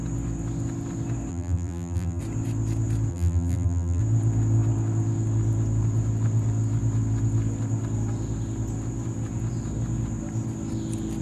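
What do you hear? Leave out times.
Rabbit nibbling peach slices from a hand, heard only as a few faint sharp clicks under a steady low hum and a constant high insect drone.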